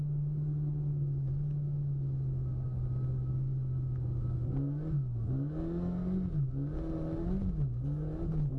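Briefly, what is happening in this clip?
Car engine heard from inside the cabin, running steadily under way.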